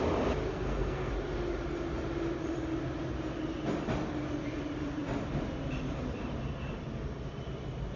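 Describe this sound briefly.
Em-501-series Soviet metro car running between stations, heard from inside the car: a steady rumble, with a motor whine that rises in pitch as the train gathers speed and falls away as it slows for the next station. Several sharp knocks come from the wheels on the rails.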